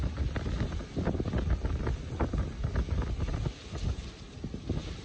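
Hurricane eyewall winds buffeting the microphone in uneven gusts, with wind-driven rain, giving a heavy, irregular rumble.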